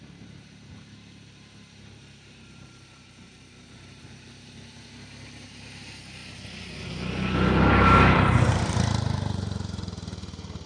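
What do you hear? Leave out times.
A motor vehicle's engine running.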